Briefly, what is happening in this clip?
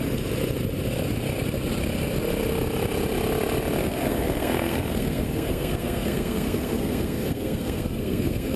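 Enduro dirt bike engine running while being ridden along a rough dirt track, heard from a helmet-mounted camera over a dense rumble.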